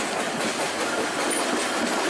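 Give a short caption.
Narrow-gauge steam tank locomotive approaching under power, its exhaust chuffing in an even beat that grows steadily louder as it nears.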